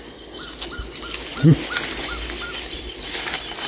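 A bird calling: a quick series of short, high, repeated notes, about four a second, over a couple of seconds. A brief low sound stands out about halfway through.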